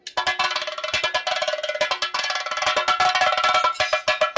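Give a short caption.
Singari melam percussion: the chenda drums cut off abruptly, and after a brief pause the ilathalam, small bronze hand cymbals, keep a fast, even clashing beat on their own.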